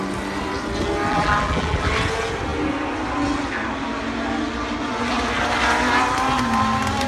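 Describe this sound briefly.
Historic Formula 1 cars' Cosworth DFV 3.0-litre V8 engines racing past on the circuit, several in turn, their engine notes rising and falling as they accelerate, change gear and pass.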